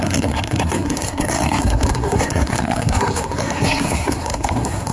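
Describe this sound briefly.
Hands forcing a stirrup leather through a western saddle's fender and skirt: leather rubbing and scraping, with scattered small knocks and clicks over a low rumble.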